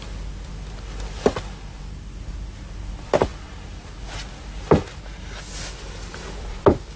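Slow, sparse footsteps on a hard floor: four sharp taps spaced one and a half to two seconds apart, the second one doubled and the last two loudest, over faint room tone.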